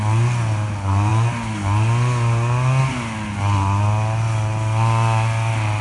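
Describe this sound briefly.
A small engine running without a break in the background, its pitch wavering up and down as the speed rises and falls.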